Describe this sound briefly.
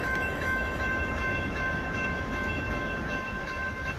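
Low rumble of a Union Pacific freight train rolling past a grade crossing.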